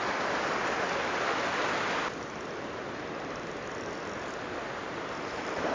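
Ocean surf breaking and washing in, a steady rushing wash of water. About two seconds in it cuts to a quieter, steady wash of wind and water.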